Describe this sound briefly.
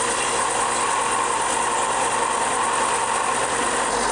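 Bench belt sander running steadily while a carved wooden lure body is held against the moving sanding belt, grinding the wood to round off and soften its shape. It is a loud, even motor hum under the hiss of the abrasive belt on wood.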